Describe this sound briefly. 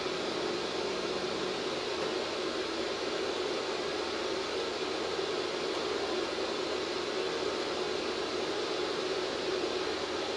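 Steady static hiss from the speaker of a 1986 General Electric clock-radio-television, its analog TV tuner receiving no station.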